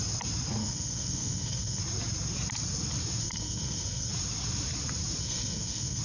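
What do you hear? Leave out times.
Steady high-pitched insect chorus in forest, with four sharp clicks.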